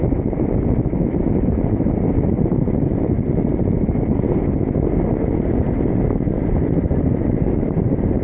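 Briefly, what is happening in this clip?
Steady, loud wind noise from air rushing over the microphone of a camera on a paraglider in flight, with a faint high steady tone above it.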